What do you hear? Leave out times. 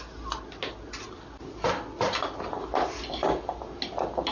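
Close-miked eating sounds: chewing crispy fried chicken, and a metal fork clicking and scraping on a plate while picking up noodles.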